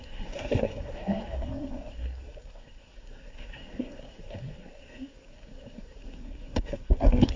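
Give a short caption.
Muffled water rushing and gurgling around a camera held underwater in the sea, rising and falling unevenly.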